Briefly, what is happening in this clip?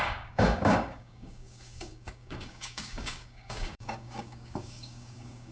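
Kitchen handling noises.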